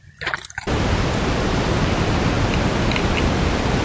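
A short faint rustle, then a steady hiss that starts suddenly just under a second in and holds level, with a few faint ticks about three seconds in.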